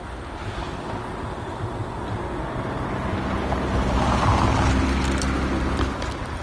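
A car passing close by, its engine and tyres growing louder to a peak about four and a half seconds in and then fading, over wind noise on the microphone of a moving vehicle.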